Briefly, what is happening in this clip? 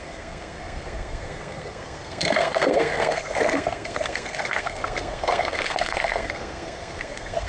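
Steady rush of a flowing stream.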